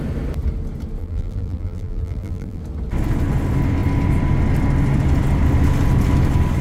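Cabin noise of a Boeing 777 on its takeoff run: a steady, heavy low rumble from the jet engines and the runway that grows louder about three seconds in, with a faint steady whine above it.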